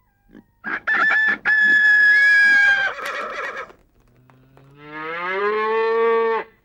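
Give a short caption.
Farmyard animal calls.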